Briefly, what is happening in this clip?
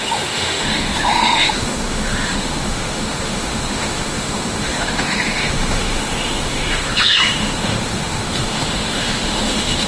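Bush ambience with scattered wild animal calls.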